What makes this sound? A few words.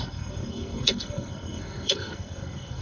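clock ticking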